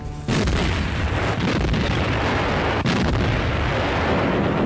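Battle sound of heavy artillery fire and shell explosions, starting abruptly about half a second in and going on as a dense, steady din, with one sharp crack about three seconds in.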